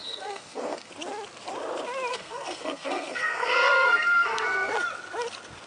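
Four-week-old American Hairless Terrier puppies whining and whimpering in short cries that rise and fall. The cries grow louder and overlap about three and a half seconds in, with a few held notes.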